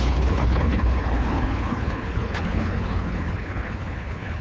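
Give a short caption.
Road traffic: a motor vehicle passes on the street.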